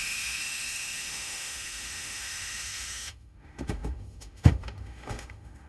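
Small cordless electric screwdriver running steadily for about three and a half seconds as it backs out a screw, then cutting off suddenly. A few light clicks and knocks follow.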